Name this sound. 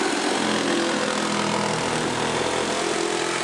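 power saw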